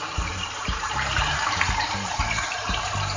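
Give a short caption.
Wet ground spice paste (shallot, garlic, chilli, turmeric) hitting hot oil in a wok and sizzling loudly, the hiss slowly easing off as it fries.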